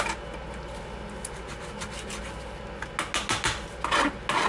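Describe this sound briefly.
Knife trimming a raw turkey neck. It is mostly quiet with a couple of small clicks.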